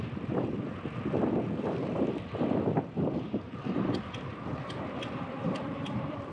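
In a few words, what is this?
wind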